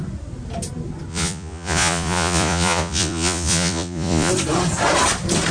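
A few light clicks, then, from about one and a half seconds in, a run of rustling and light knocks from paint cups being handled and someone moving about on plastic tarp, over a faint steady low hum.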